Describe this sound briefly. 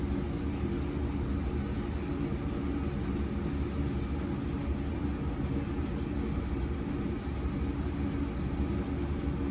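Steady, unchanging hum of kitchen machinery running around a commercial donut fryer, a low drone with a constant pitched hum in it.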